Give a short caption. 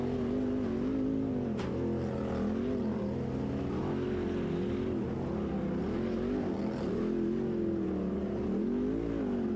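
Side-by-side (UTV) engine heard from the driver's seat, revving up and down over and over as the throttle is worked to crawl over rocks and ruts.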